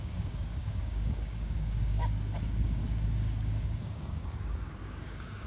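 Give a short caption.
Steady low wind rumble on the microphone.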